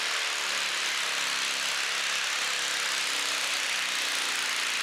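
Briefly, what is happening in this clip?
Stock garden tractor engine running hard under load while pulling a stoneboat sled, loud and steady, its pitch wavering a little.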